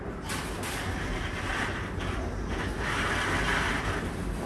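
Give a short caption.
Metal shopping trolleys rattling and clattering as one is pulled free from a nested row and wheeled off, over a steady low rumble.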